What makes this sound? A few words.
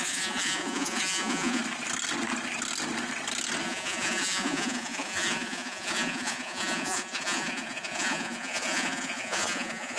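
car engine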